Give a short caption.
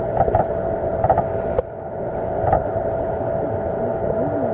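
A boat engine's steady drone heard through the water: a constant whine over a hiss, with scattered faint clicks.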